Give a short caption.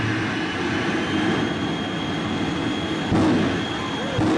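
Shockwave jet truck's jet engines running with a steady high turbine whine.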